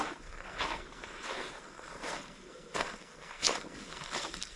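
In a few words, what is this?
footsteps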